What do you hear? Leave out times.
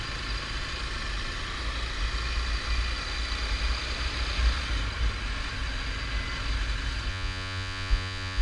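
Motorcycle engine running steadily at low speed, heard over a continuous low rumble of wind and road on the camera's microphone while riding on cobblestones.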